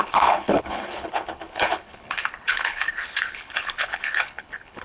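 Small plastic clicks, knocks and rustles as a 35mm film cartridge is seated in an Olympus Mju-I's open film chamber and the leader pressed into place, with two sharp clicks near the end as the plastic back is closed.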